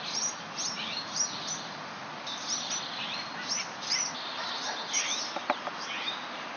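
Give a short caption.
Birds chirping over a steady outdoor hiss, with short high calls repeated throughout.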